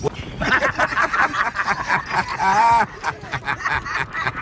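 A man laughing in quick chuckles and snickers, with one longer rising-and-falling laugh about three seconds in.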